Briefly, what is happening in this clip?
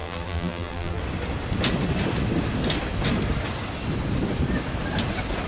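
Blue Train passenger coaches rolling past, wheels clicking over rail joints, with a steady rumble under the clicks.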